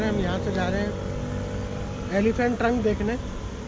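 A man talking in two short stretches, over a steady low rumble of road traffic.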